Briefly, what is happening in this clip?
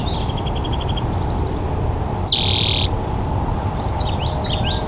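Spotted towhee calling.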